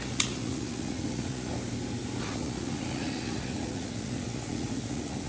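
Low steady background hum of room noise, with one faint click just under half a second in.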